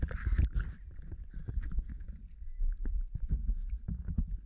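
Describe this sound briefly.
Pool water splashing and sloshing against a waterproof action camera held at the water's surface, with low rumbling and knocks from the housing being handled.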